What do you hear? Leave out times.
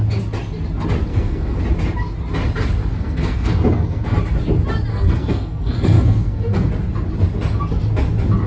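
Passenger train's coaches rolling past with a steady heavy rumble, the wheels clattering repeatedly over the rail joints.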